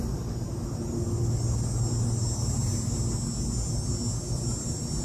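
Cicadas buzzing in a steady high drone, over a low steady rumble.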